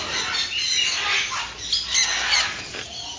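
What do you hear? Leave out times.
Birds squawking and chirping in many short calls throughout.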